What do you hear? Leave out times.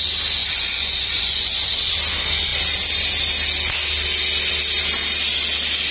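Gas torch flame hissing steadily as it is played over the joints of steel pipe pieces.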